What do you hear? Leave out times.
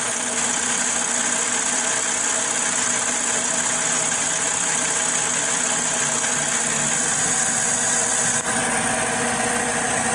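Logan 12-inch lathe, converted to CNC, running and taking a turning pass on a pulley blank, the tool shaving off chips.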